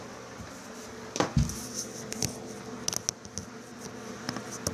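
Camera being handled and set down: scattered knocks, rubs and sharp clicks, with a heavier thump about one and a half seconds in, over a steady low hum.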